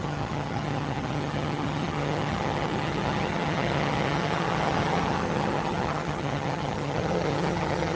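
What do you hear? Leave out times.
Vintage Setra Kässbohrer buses driving slowly past one after another, their diesel engines running.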